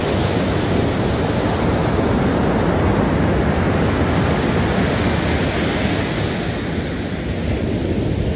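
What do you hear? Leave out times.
Ocean surf breaking and washing up a sandy beach: a continuous rush of waves that swells and eases as each set breaks and runs up the sand.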